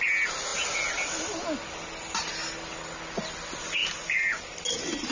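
Rural outdoor ambience: a steady high-pitched insect drone with short bird chirps near the start and again about three and a half seconds in. A few sharp clicks or clinks occur, the loudest about four and a half seconds in.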